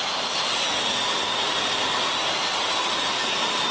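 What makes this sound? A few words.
power drill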